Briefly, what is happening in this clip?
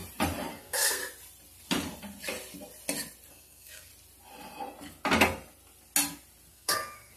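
Steel spoon knocking and scraping against a kadhai while stirring thick masala with dry spices just added: about a dozen irregular clinks.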